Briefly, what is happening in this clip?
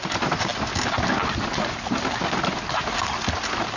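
Hoofbeats of a single harnessed horse walking a dirt and grass track while pulling a cart.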